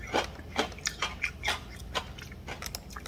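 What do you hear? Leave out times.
Chewing and crunching frozen slush ice squeezed from a tube ice pop.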